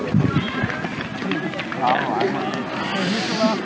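Background voices of people talking and calling out at a distance, several at once, with no single close speaker.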